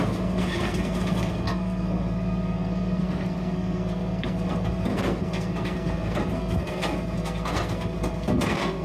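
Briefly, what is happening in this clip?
Dennis Phoenix refuse truck running steadily while its rear compactor packs a load, with repeated sharp cracks and snaps of timber slats breaking under the packer.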